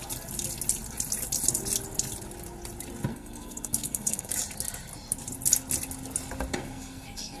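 Water running from a tap into a sink, splashing over hands held under the stream.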